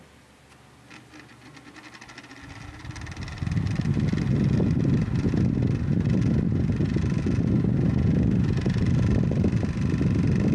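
Lakewood Model 900 10-inch desk fan switched on with a click about a second in, its motor humming up in pitch as the blades spin up. From about four seconds in, a loud steady rush of air from the fan buffets the microphone.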